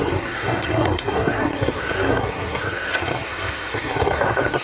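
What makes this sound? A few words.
backup alarm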